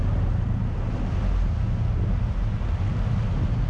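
Steady wind rumble on the microphone over rushing, splashing seawater churned up at a sport-fishing boat's stern.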